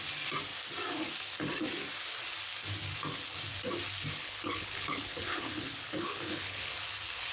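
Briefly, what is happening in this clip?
Sliced onion, tomato and whole spices sizzling in hot oil in a karahi, with a metal ladle scraping and knocking against the pan as they are stirred.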